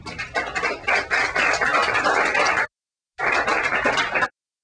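Audience applauding, a loud, dense clatter of many hand claps. The recording drops out for about half a second roughly three seconds in and cuts off again near the end.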